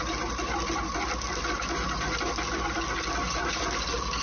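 Propane camp stove burner running: a steady hum with a fast, even low pulse and a constant tone.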